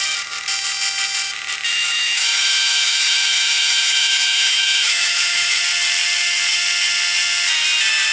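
Epson dot matrix printer driven as a MIDI instrument, its print mechanism buzzing out a slow tune of held notes that change pitch every second or few. The sound grows louder about one and a half seconds in.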